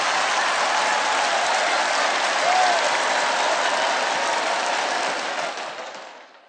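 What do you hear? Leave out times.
Large audience applauding.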